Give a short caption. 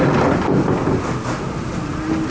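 Candlepin bowling alley ambience.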